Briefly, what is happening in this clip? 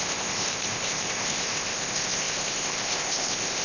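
Torrential rain pouring steadily onto open ground and puddles.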